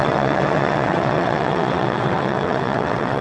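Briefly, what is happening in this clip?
Iveco Eurostar 520's V8 diesel running loudly through open side pipes as the truck drives slowly past.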